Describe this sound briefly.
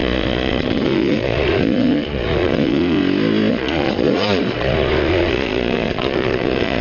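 A 2005 Yamaha YZ250's two-stroke single-cylinder engine, heard from on board while riding, revving up and dropping back over and over under throttle and gear changes.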